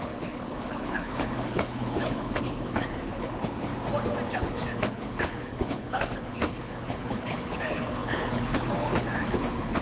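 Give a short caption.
Passenger trains at a station. A Class 170 Turbostar diesel unit runs with a steady engine hum.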